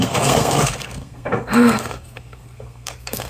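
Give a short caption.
Plastic packaging crinkling as a bagged t-shirt is handled and pulled out of a cardboard box, in two spells of rustling with a short pause between them.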